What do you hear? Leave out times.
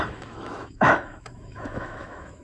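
A person panting hard.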